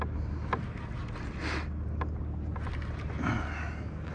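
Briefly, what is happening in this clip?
Water lapping against a fishing kayak's hull.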